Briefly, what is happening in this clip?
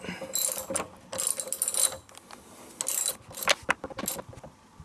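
Hand ratchet wrench clicking in runs of quick clicks as it loosens the bolts of the DeLorean's front sway bar bushing bracket, with light metallic clinks between runs.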